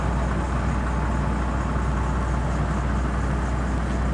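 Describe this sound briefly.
Steady rumble of road traffic, with a low constant hum underneath.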